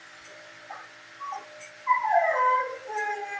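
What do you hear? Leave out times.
Dog whining.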